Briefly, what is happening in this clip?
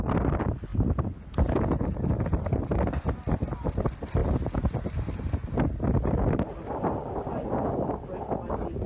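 Strong wind buffeting the microphone in uneven gusts, a loud rumbling flutter that covers everything else.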